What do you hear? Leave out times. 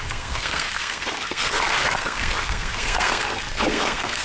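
Small waves lapping against a wooden canoe's hull and washing over shingle in irregular surges, with short ticks as the water moves the pebbles. Wind rumbles on the microphone at times.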